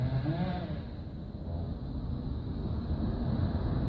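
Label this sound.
humming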